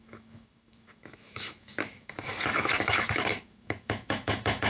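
A small brush stirring a thick homemade lipstick mixture in a cream-jar lid, scraping and tapping against the lid's sides. Faint scattered taps at first, then quick, steady scraping strokes from about two seconds in.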